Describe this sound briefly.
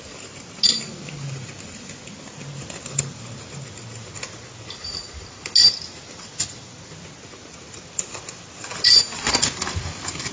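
Guinea pigs eating lettuce and dry food: faint chewing and rustling.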